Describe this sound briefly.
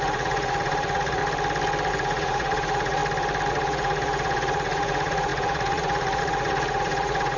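A steady, unchanging drone: a low, fast-pulsing hum with a held tone above it.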